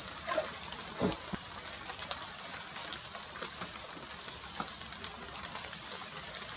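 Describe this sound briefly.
Steady high-pitched drone of an insect chorus.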